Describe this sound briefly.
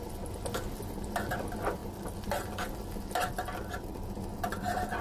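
Steel spatula scraping and clinking against a frying pan in irregular light strokes as fried pointed gourds are lifted out of the hot oil, over faint sizzling of the oil.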